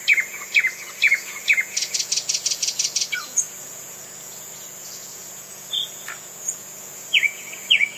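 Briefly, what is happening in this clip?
Songbirds chirping in quick repeated series of short notes.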